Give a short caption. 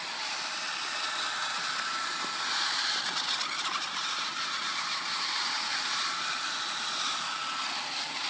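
Traxxas Slash radio-controlled short-course truck running on ice, its motor giving a thin high whine that comes and goes in stretches over a steady hiss.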